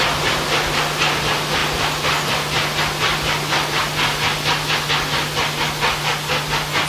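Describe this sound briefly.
Steam locomotive working hard under load, its exhaust beats coming in a fast, even rhythm.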